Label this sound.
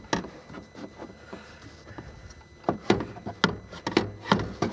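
window regulator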